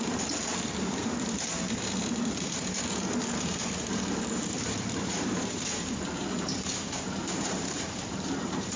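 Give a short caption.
Horizontal flow-wrap packing machine running as it wraps remote controls in film, a steady mechanical clatter with frequent small clicks.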